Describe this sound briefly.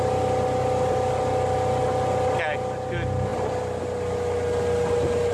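A Sea Ray 270 Sundancer's engine running under way, a steady hum with water rushing in the wake.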